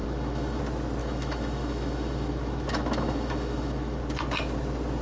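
Metal fork clicking lightly against a plate while picking up food. There is a faint click at the start and two sharper clicks close together about four seconds in, over a steady low hum of room tone.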